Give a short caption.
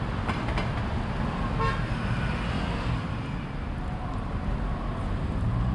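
Steady road traffic on a busy multi-lane city street.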